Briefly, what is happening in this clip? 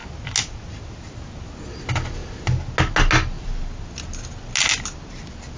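Irregular small clicks and taps of tiny brass lock pins and metal tools: pins being tipped out of a lock cylinder and set down on a plastic pinning tray, and a steel pick tapping against the brass shell.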